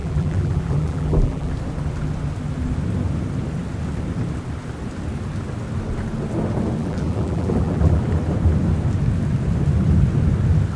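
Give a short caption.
Steady rain with rolling thunder.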